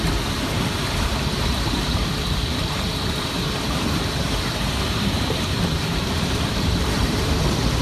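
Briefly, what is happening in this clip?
Strong, gusty wind buffeting the microphone as a steady low rumble, over water rushing past the hull of a sailing yacht under way.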